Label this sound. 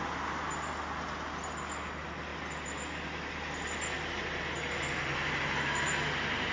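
traffic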